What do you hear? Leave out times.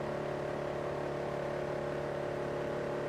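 Wood chipper's engine running at a steady speed.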